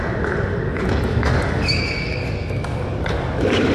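Table tennis rally: the plastic ball clicking sharply off the rackets and table a handful of times, with a high squeak held for about a second in the middle.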